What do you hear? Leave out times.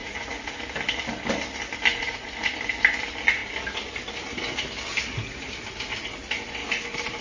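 Water running and trickling through the sink's drain pipes into an under-sink grease trap box, with scattered small ticks and splashes, during a leak test of the newly fitted trap.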